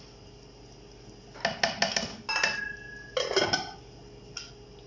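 Metal cookware clattering: a steel pot lid being set on a cooking pot and a ladle laid on it, several sharp clinks with one short metallic ring, starting about one and a half seconds in.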